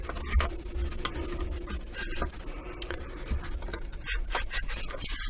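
A wet wipe rubbing and scrubbing along the carrying handle and case of a Roberts RIC1 radio, in irregular strokes with small clicks and one sharper knock about half a second in. The rubbing gets busier near the end.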